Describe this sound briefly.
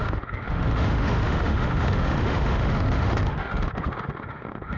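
Arrma Talion RC truggy driving hard over rough dirt, heard from a camera mounted on the car: loud stretches of tyre, dirt and wind rush with a faint steady whine from its brushless motor, broken by short pauses.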